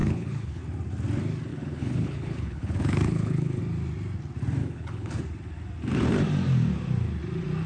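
Motorcycle engine revving in repeated hard throttle surges, about every three seconds, each one lifting the front wheel into a wheelie; between surges it runs lower.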